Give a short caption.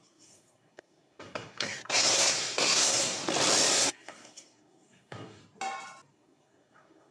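Kitchen handling sounds: clatters and knocks of steel cookware and a plastic chopper jar as dates and nuts are moved about.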